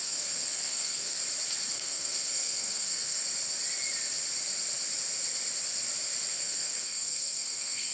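Steady, high-pitched insect chorus droning without a break, with a faint click about two seconds in.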